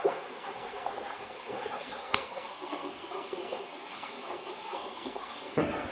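Light rustling and small clicks of a woven bamboo-strip creel being knotted and handled, with one sharp click about two and a half seconds in, over a steady stream-like rush of water. Near the end the handling gets louder as the basket is lifted and slung on its cord.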